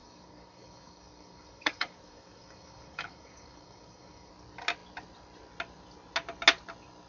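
Small stones clicking and knocking against each other and the glass they rest on as they are set down and picked up: about ten short, sharp clicks, scattered and irregular, starting about one and a half seconds in, the loudest near the end.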